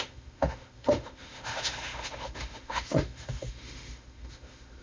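A collapsible bowl being pulled open by hand: two sharp pops about two seconds apart as its folded sides snap out, with rubbing and handling noise between.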